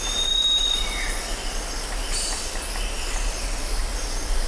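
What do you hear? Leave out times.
Rainforest birds calling over a steady high insect drone.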